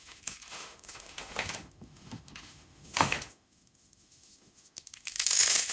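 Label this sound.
soap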